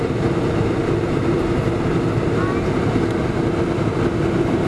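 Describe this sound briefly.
Airliner jet engines and cabin noise heard from inside the cabin while the plane taxis after landing: a steady hum with a constant drone in two low tones.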